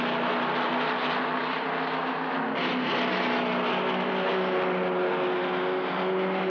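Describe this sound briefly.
Racing car engine running hard at high revs.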